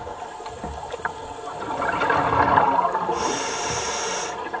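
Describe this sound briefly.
Scuba diver breathing through a regulator underwater: a few clicks.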